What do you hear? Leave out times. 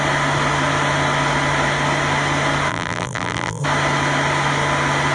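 Handheld hair dryer running: a steady rush of air over a low motor hum.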